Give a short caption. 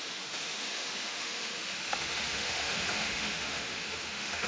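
Wet concrete pouring from a mixer truck's chute into a car's cabin through the side window, a steady rushing slosh.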